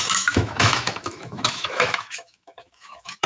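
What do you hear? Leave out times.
Manual die-cutting machine being cranked, rolling a plate sandwich with metal dies through its rollers to cut stamped cardstock.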